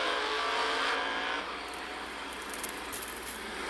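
Drag race car engines revving at the starting line during burnouts, the revs sweeping up and down, then dropping to a lower, rougher sound about one and a half seconds in.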